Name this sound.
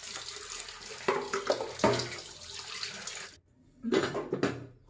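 water tap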